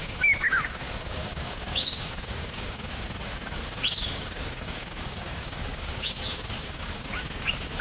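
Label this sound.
chirring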